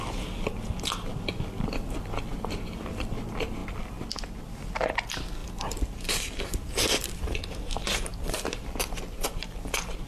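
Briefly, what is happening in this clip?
Close-miked biting and chewing of egg tarts, the crisp pastry shells crunching and crackling in quick, irregular snaps, over a low steady hum.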